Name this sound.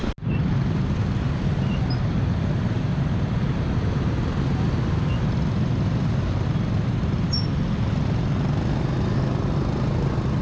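traffic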